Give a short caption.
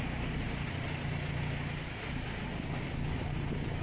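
Steady rushing road and wind noise from a moving vehicle, with a low engine hum.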